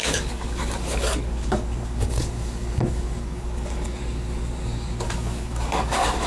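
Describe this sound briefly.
Trading cards being handled and put away by hand: scattered light clicks and rustles.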